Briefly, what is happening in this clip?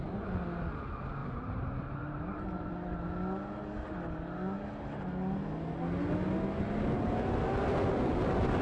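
Onboard sound of a Nissan Silvia S15's swapped-in 2JZ straight-six with a T78 turbo, its revs rising and falling repeatedly as the throttle is worked through drifts.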